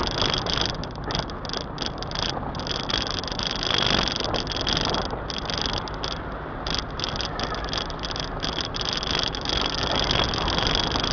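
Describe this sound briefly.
A car driving along: steady road and wind noise with the engine running underneath, and a thin steady high tone over it that cuts out for moments now and then.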